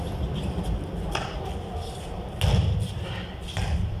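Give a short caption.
Basketball thumping on a concrete court during play, with scattered knocks.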